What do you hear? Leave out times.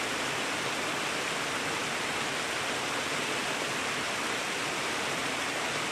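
A small mountain creek splashing steadily down a short rocky cascade.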